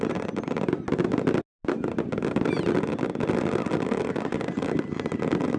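Fireworks display recorded on a phone: a dense, continuous crackling of bursting shells, broken by a brief cut to silence about one and a half seconds in.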